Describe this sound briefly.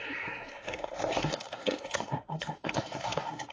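Trading-card packaging, plastic wrap and foil pack wrappers, being crinkled and torn open by hand: a few short rustling tears.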